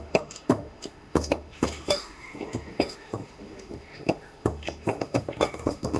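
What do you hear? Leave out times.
Close-up mouth clicks and smacks of a child chewing black bean noodles, many short sharp ticks throughout.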